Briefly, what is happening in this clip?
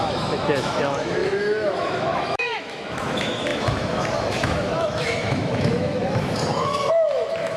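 Basketball game sounds in a gym: a ball bouncing on the hardwood floor, sneakers squeaking, and players' and spectators' voices and shouts, all echoing in the large hall.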